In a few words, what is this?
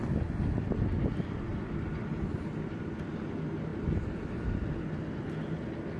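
jet engine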